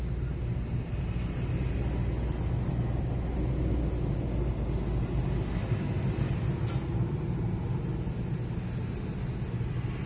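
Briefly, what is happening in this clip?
Automatic car wash machinery running, heard from inside the car: a steady low rumble.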